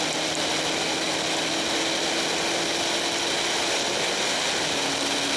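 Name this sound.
race car engine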